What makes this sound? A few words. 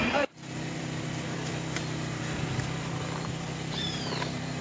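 generator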